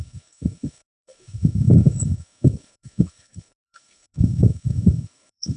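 Irregular dull low knocks and thumps, a few at a time, heaviest about one and a half seconds in and again near four and a half seconds in.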